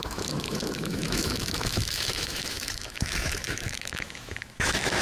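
Plastic bubble wrap crinkling and rustling against the microphone, with scattered small crackles; the rustling breaks off briefly just before the end, then comes back louder.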